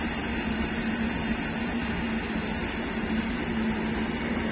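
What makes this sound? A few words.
electric locomotive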